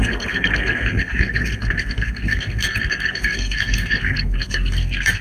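A metal spoon scraping and clicking against a glass petri dish as it stirs salt into bentonite slurry, with many small irregular scrapes and ticks. A steady high-pitched hum sounds behind it.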